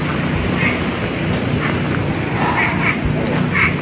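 A few short animal calls, about one a second, over a steady low rumble.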